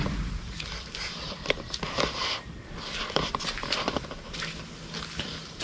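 Footsteps of someone walking on stone paving: an irregular run of light taps and scuffs over a low, steady rumble.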